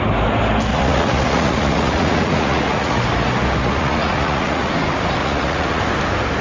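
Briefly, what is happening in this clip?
Steady city road traffic: cars and buses running through a busy intersection.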